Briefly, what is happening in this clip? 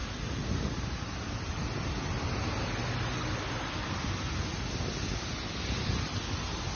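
Heavy rain pouring down in a steady, dense hiss on a wet road.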